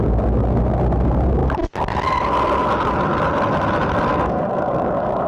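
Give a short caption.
Boat engine running at the side of the hull, with a heavy low rumble and wind on the microphone.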